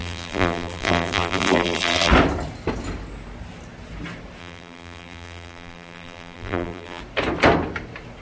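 Plastic and mesh clattering and scraping as a dryer lint screen and a small plastic lint bin with a swing lid are handled. There are two bursts of knocks and scrapes, the first about a second in and the second near the end.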